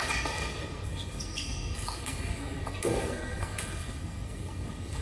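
Table tennis balls clicking: a few quick ticks of ball on bat and table as a rally ends near the start, then scattered single clicks of balls bouncing, echoing in a large hall.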